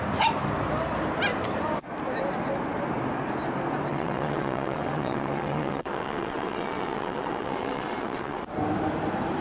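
Outdoor city ambience from camcorder footage on VHS tape recorded at LP speed: a steady traffic hum with a dog barking briefly twice in the first two seconds. The sound drops out for an instant at each cut in the footage, about two, six and nine seconds in.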